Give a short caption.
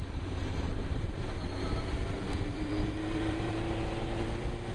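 Suzuki GSX-R 1000 inline-four motorcycle engine heard from a helmet camera, its pitch climbing as the rider accelerates and dropping as he backs off, several times over, with a steady low wind rumble on the microphone.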